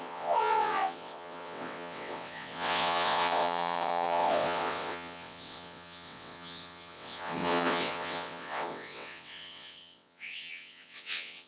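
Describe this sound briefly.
A pair of elephants playing in a waterhole.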